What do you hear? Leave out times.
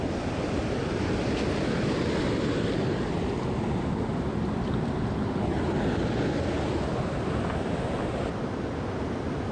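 Creek water rushing in a steady noise, with some wind on the microphone.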